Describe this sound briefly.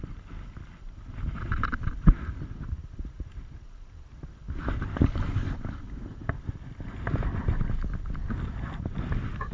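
Stream water running over a rocky riffle, with wind rumbling on the camera microphone. Irregular knocks and splashes come through as a golden rainbow trout is played to the bank and held in the shallows.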